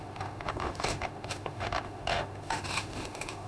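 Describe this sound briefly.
Irregular small clicks, cracks and scrapes of plastic as a thin blade pries and pulls the glued front bezel off a 3.5-inch TFT car reversing monitor, the glue letting go bit by bit. A faint steady hum runs underneath.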